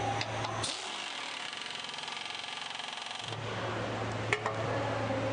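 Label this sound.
pneumatic tool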